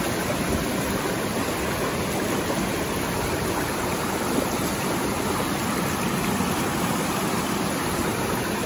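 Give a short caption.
Shallow woodland creek rushing over rocks and small cascades, a steady wash of water noise.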